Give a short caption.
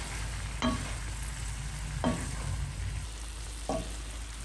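Food sizzling in a hot pan while it is stirred.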